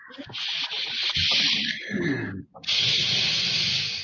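Loud scratchy rubbing noise on an open video-call microphone, in two stretches with a brief gap between, the first about two seconds long and the second a second and a half.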